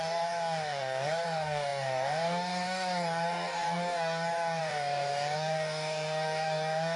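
Two-stroke chainsaw running at full throttle in the felling cut through the trunk of a 37-inch white pine. Its pitch sags briefly twice in the first two seconds as the chain loads up in the wood, then holds steady.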